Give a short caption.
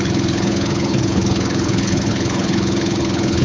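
Small boat's engine running steadily at one speed, with water rushing and splashing along the hull.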